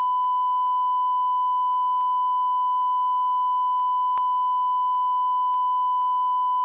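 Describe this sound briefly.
Line-up reference tone recorded with SMPTE colour bars at the head of a broadcast videotape: one steady, unbroken beep at a single pitch.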